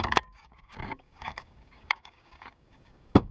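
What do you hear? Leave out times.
Hands thumping and pressing on the plastic dashboard top of a Skoda Fabia, forcing the passenger airbag down into its place in the dash. It is a run of irregular knocks.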